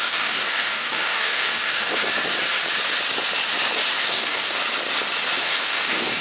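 Metal shopping cart rolling over parking-lot asphalt: a steady rattling hiss from its wheels and frame.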